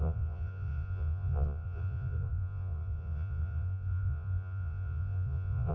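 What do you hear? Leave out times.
Water rushing and splashing past the hulls of a Haines Hunter Tramp folding trimaran sailing fast through chop, under a heavy low rumble of wind on the boat-mounted camera. Scattered short knocks run throughout.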